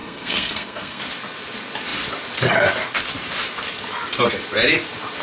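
Weimaraner giving two short growls, a little under two and a half seconds in and again about four and a half seconds in.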